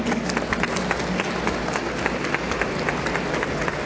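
Light, scattered audience applause: many irregular hand claps at an even level.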